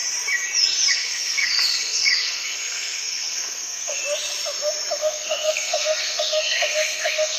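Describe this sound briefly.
Chirping bird calls over a steady high hiss.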